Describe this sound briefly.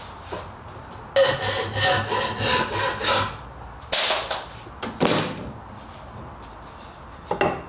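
Hand saw cutting a wooden broomstick to length.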